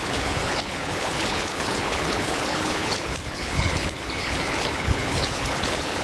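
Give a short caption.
Steady, dense rain pattering, an even hiss of drops.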